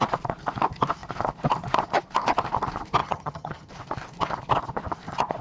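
Raw ground beef mixture being kneaded by a gloved hand in a glass bowl: quick, irregular squishing and slapping, several smacks a second.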